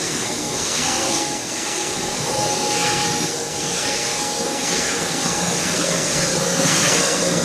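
Palm oil mill screw presses and conveyors running: a loud, continuous machine din with a steady hum and a hissing upper layer that swells and fades in a regular rhythm.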